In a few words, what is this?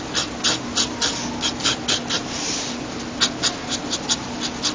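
fountain pen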